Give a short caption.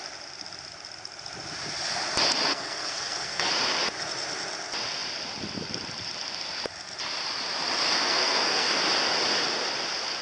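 Small waves washing onto a sandy beach.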